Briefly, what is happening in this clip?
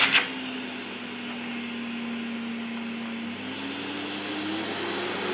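Lux Intelligence vacuum cleaner running, its motor speed turned down from the handle's power buttons and back up again.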